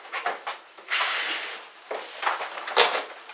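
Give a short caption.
Scattered knocks and bumps with short bursts of rustling as a person climbs in through a window and pushes past cloth curtains.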